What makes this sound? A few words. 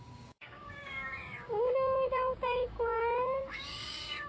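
cat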